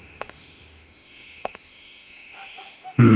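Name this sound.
crickets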